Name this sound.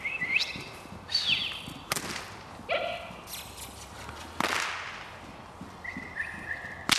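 whip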